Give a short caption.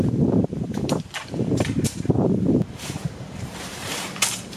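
Aluminium tent poles clacking against each other and the stone paving as they are handled, a string of sharp clicks with some rustling of the tent's polyester fabric.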